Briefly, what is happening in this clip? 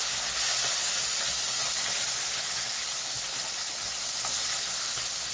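Pieces of hilsa fish sizzling as they fry in hot oil in a wok.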